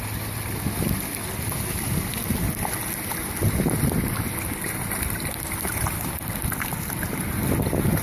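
Wind buffeting the microphone over the low running of outboard motors on rescue inflatable boats, with a steady low hum in the first second.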